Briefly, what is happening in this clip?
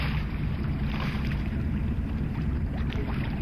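Boat engine running steadily with a low, even hum, under a haze of wind and water noise.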